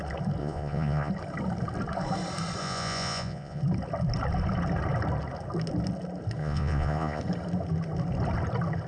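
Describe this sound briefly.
Underwater sound picked up by a camera on a reef dive: a steady, uneven low rumble of water moving around the camera.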